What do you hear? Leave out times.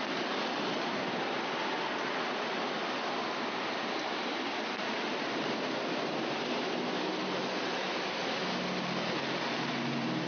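Heavy rain pouring down steadily in a thunderstorm, an even hiss.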